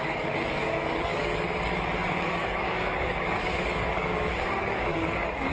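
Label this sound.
boat engine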